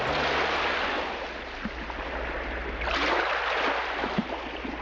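Rushing water, like waves surging, swelling at the start and again about three seconds in over a steady low rumble.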